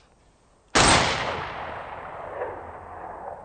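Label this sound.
gunshot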